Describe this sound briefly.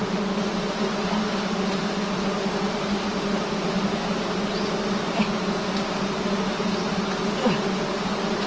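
A swarm of giant honey bees buzzing in a steady, unbroken drone.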